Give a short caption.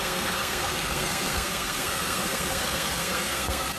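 Vacuum running steadily with a constant hum, its hose nozzle set beside the entrance of an underground yellow jacket nest to suck up the wasps. Three short runs of quick, evenly spaced sharp clicks cut through the running noise.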